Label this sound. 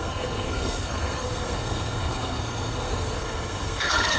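turkey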